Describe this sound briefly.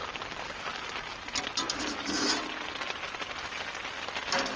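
Steady rain falling on the tent fabric, heard from inside the tent.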